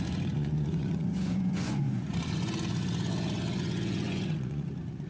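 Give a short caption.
Pickup truck engine revving hard under load during a stuck-truck recovery in deep mud.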